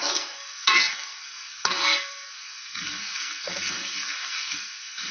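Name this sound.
frying rice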